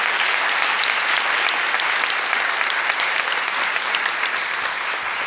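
Auditorium audience applauding, a dense patter of many hands clapping that begins to thin out near the end.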